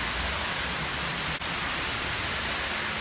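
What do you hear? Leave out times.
Cars driving through deep floodwater, their tyres throwing up spray in a steady loud rushing splash with a low rumble of engines beneath.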